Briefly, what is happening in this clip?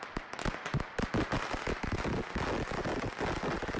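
Firecrackers going off in a dense, rapid crackle of bangs that runs on without a pause, loud throughout.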